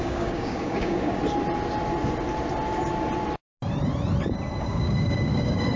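Riding inside a driverless Copenhagen Metro train (Hitachi Rail Italy Driverless Metro) on an open-air section: steady wheel-on-rail rumble with occasional clicks and a faint motor tone. After a sudden cut about three seconds in, a metro train approaches close by, its electric drive whining in several steady high tones over a growing rumble, with the whine beginning to rise near the end.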